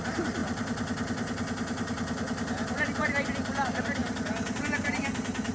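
Ashok Leyland truck's diesel engine running steadily at low speed with an even throb. From about halfway through, men's voices are heard calling out.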